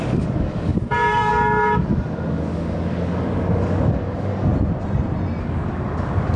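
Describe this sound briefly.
Road traffic passing close by.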